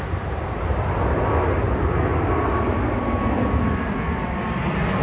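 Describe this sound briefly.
Twin-engine widebody jet airliner climbing out overhead after takeoff, its engines at full thrust.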